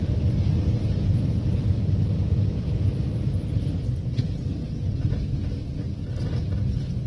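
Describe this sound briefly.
Steady low rumble of a vehicle's engine and road noise, heard from inside the cabin while driving.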